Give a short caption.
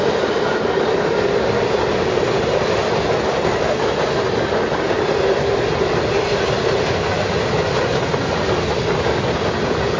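A mixed freight train's tank cars and covered hoppers rumble past at speed: the steady noise of steel wheels rolling on rail, even and unbroken.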